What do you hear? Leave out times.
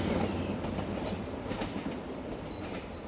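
Two coupled Siemens Desiro diesel multiple units.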